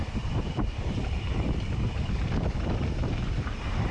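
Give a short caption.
Wind buffeting the helmet-mounted microphone as a Propain Tyee mountain bike rolls down a dirt trail, its tyres rumbling over the ground.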